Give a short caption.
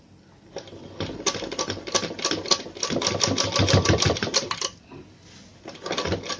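Domestic sewing machine stitching a blouse neckline in short runs, a rapid even clatter of needle strokes.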